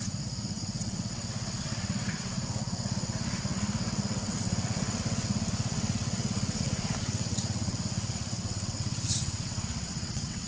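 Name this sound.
engine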